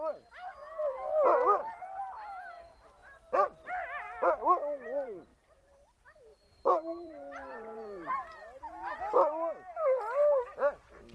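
A team of harnessed sled dogs barking, yelping and howling in overlapping bursts, with a short lull about halfway through: the dogs are calling while they wait to be started on a run.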